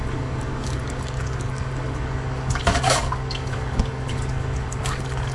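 Chickpea cooking water ladled into a bowl of chickpeas, with a few brief splashes and a click over a steady low hum.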